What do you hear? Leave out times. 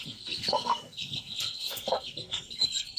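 A mother hen clucking in short, low clucks over her chicks, which peep steadily and rapidly in high chirps throughout.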